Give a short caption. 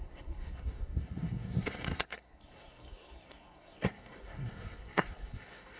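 Nylon backpack and gear being handled as items are unstrapped from the pack.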